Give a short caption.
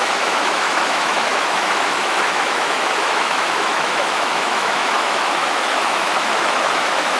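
Rocky mountain creek rushing and splashing over mossy boulders in small cascades, a steady, even rush of water.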